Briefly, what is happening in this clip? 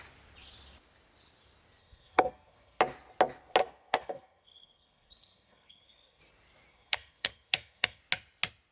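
Hammer blows on wood: a handful of strikes.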